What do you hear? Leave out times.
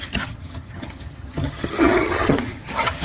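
A cardboard product box being opened by hand: the lid rubbing and sliding off, with light rustling and scattered knocks.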